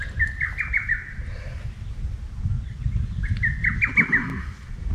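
A songbird singing a short phrase of quick chirping notes, twice, about three seconds apart, over a low rumble of wind on the microphone.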